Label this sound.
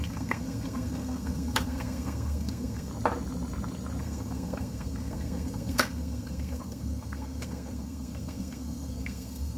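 boiling stew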